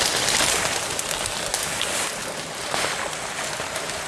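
Leaves and branches of dense undergrowth rustling and snapping as someone pushes through it, with many short crackles over the steady hiss of light rain.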